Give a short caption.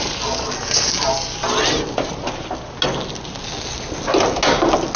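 Salmon fillets sizzling on a hot gas grill as a metal spatula lifts them off the grates.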